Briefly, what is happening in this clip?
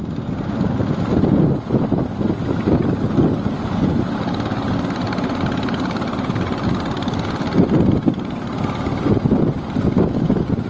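Engine of a wooden fishing boat running steadily, heard from shore, mixed with the rush of surf and wind.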